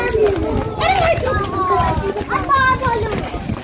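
Children's voices calling and chattering, with high-pitched calls that rise and fall in pitch.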